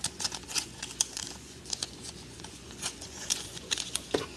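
Folded paper fortune teller crinkling and rustling in the hands as it is handled, in irregular small crackles, with a soft knock about four seconds in.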